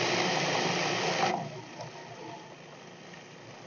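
Waring food processor switched on, its motor running and blade chopping a thick mix of kidney beans and brownie ingredients. Loud at first, it drops to a quieter steady run after about a second and a half.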